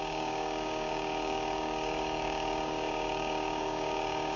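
DC brush motor spinning the magnet rotors of a home-built pancake-coil generator, running steadily at 9 V with its bulb load connected: a steady hum of several held tones.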